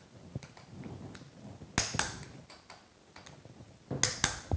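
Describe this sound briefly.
Torque wrench set to 12 Nm clicking faintly as the screws on a two-stroke kart engine's intake are tightened to torque.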